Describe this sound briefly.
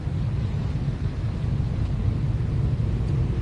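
Steady street traffic rumble.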